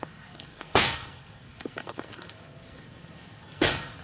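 Hands mixing a dry potting mix of black soil and rice hulls in a plastic tub: light rustling and scraping with small clicks, and two louder swishes, about a second in and just before the end.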